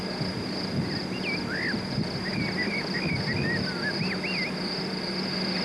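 Meadow insects chirring steadily at a high pitch, with a bird singing short whistled phrases in the middle, over a low rumbling noise.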